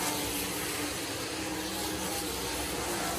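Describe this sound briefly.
A field of 410 sprint cars racing, their methanol-burning V8 engines running flat out in layered overlapping engine notes.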